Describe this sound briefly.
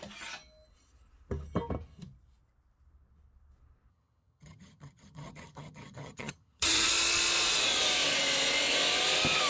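Miter saw cutting through a 2x4.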